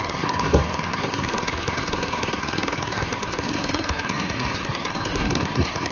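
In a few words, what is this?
engine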